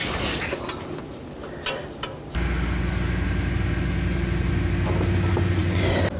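A few light clicks, then a steady low mechanical hum that starts suddenly about two and a half seconds in and stops abruptly nearly four seconds later.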